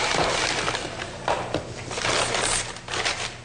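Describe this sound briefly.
Paper wrapping crinkling and rustling in irregular bursts as a parcel is unfolded by hand.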